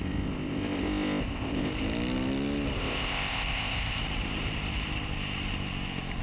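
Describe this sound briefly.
Off-road motorcycle engine running under the rider, rising in pitch as it revs and accelerates in three surges.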